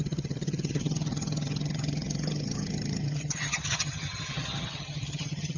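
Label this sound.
motorcycle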